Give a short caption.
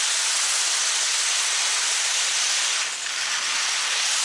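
Steady, loud hissing noise with no distinct events, strongest in the upper range and thin in the bass.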